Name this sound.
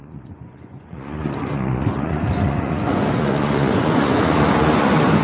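street traffic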